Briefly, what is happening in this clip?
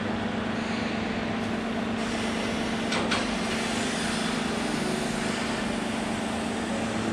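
Forklift engine running steadily with a constant hum, with a couple of short knocks from the load being handled.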